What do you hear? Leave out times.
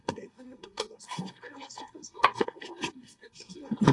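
Cardboard box and metal tin being handled: a run of short clicks, taps and scrapes, under a quiet murmuring voice.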